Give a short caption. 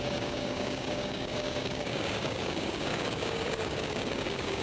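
Snowmobile engine accelerating.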